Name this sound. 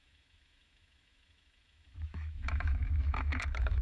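wind noise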